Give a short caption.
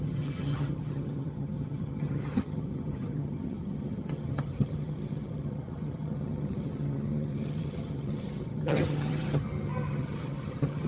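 Fiat Egea driving, heard from inside the cabin.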